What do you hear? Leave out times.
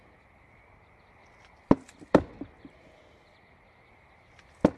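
Pistol fired in quick strings of shots.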